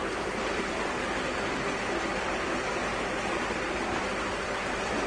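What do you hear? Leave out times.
Water pouring steadily from inlet pipes and splashing into concrete koi holding tanks.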